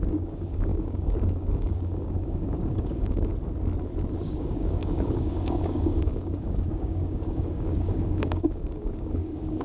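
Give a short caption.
Wind buffeting the microphone of a camera on a moving road bike, a steady low rumble, mixed with the tyres rolling on the path and a few light ticks.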